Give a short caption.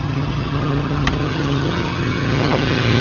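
Motorcycle engine running with a steady low hum.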